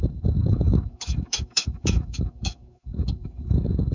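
Crunching bites of crisp unripe green mango, a quick series of sharp crunches in the middle, over low thumps and rustling of hands and plate close to the microphone.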